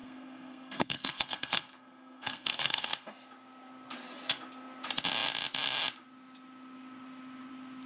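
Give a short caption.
MIG welder laying a series of short stitch welds on a car's sheet-steel inner fender.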